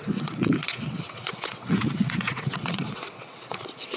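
A folded sheet of paper crinkling as it is unfolded by hand: a run of many small, sharp crackles.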